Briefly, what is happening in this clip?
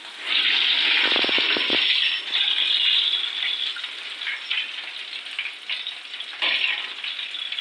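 Breaded chicken pieces deep-frying in hot oil.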